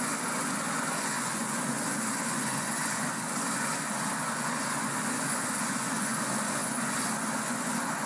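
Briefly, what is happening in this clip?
Light turbine helicopter hovering low, its rotor and engine running steadily with a thin high whine above the rotor noise.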